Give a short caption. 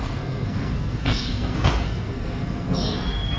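Airport terminal hall ambience.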